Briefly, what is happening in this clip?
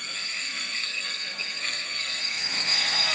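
Freight train of white silo wagons hauled by two Class 185 electric locomotives passing through a station.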